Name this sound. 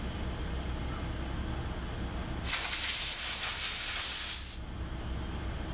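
compressed air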